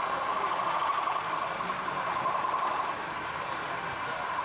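Model train running steadily on a layout's track, the continuous sound of its small motor and wheels on the rails.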